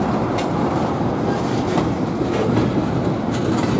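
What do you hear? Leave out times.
Railroad tank cars of a freight train rolling slowly past, their steel wheels clacking over rail joints with a steady rumble.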